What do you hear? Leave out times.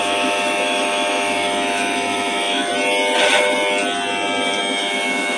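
A VK Professional mains-powered electric hair trimmer running with a steady buzz.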